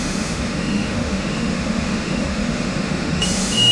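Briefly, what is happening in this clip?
Passenger train's door warning beeping.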